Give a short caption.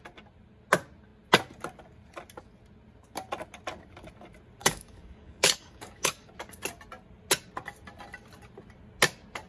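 Hatchet chopping kindling on a wooden chopping block.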